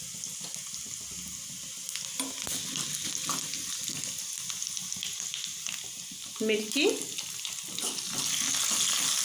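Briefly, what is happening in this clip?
Fennel and mustard seeds crackling and sizzling in hot oil in a kadhai, with a metal ladle scraping the pan as they are stirred.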